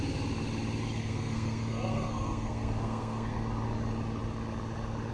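Parasail tow boat's engine running as a steady low drone, with wind buffeting the microphone.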